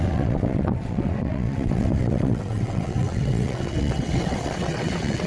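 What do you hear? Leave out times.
Moving vehicle heard from inside: a steady low rumble of engine and road noise.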